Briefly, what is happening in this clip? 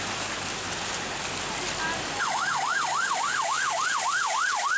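A steady wash of noise from vehicles and water on a flooded road, with a low engine hum.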